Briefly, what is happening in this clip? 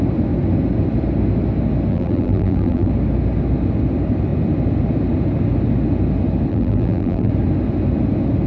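Steady, loud drone of running heavy machinery.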